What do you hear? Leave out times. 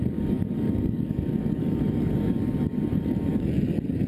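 Onboard sound of a Finwing Penguin RC plane in flight: a steady rush of wind over the microphone, with the faint whine of its electric motor and propeller.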